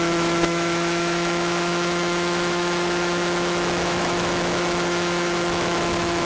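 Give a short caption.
Twin electric motors and propellers of a HobbyZone Firebird Freedom RC plane, heard from a camera on board, whining steadily under power.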